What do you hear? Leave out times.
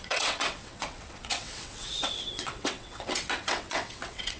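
Small hard plastic pieces clicking and clattering as they are handled.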